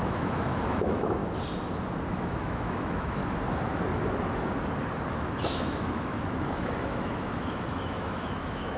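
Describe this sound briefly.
Steady rumble of distant road traffic, with a few faint short chirps over it.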